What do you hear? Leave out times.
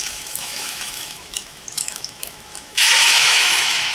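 Egg omelette cooking in a square nonstick pan: light sizzling, with a plastic spatula tapping and scraping against the pan as the omelette is lifted and rolled.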